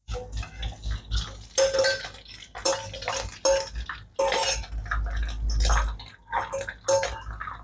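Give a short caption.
A metal utensil clinking and scraping against a stainless steel bowl as beaten eggs are tipped out into a wok.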